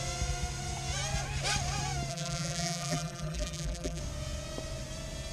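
Parrot Mambo minidrone's small electric motors and propellers whining at a steady pitch. About a second in, the pitch swings sharply up and down for about a second as the motors change speed, then settles back.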